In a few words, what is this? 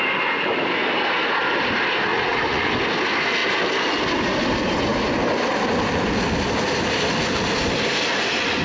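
aircraft engine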